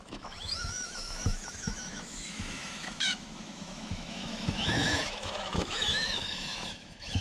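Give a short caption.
Electric motor of a radio-controlled Traxxas truck whining, its pitch rising and falling several times as it speeds up and slows. Scattered sharp knocks as the truck bounces over the ground.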